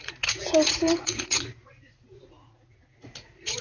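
Wooden colored pencils clicking and rattling against each other as a handful is sorted: a quick run of clicks for about a second, then a few softer clicks near the end.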